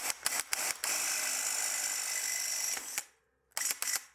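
DeWalt cordless drill with a 19/64 in bit drilling out the leftover rivnut material in a bicycle frame's bottle-boss hole. The first second is a string of short trigger bursts, then a steady run of about two seconds with the bit cutting metal, stopping about three seconds in, then two more short bursts near the end.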